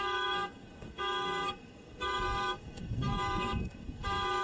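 A car horn sounding in a regular pulse, as a car alarm does: five half-second honks about a second apart. The sound then cuts off dead.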